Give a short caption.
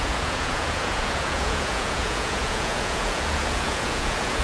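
Steady rushing of running water, an even noise that keeps on without breaks.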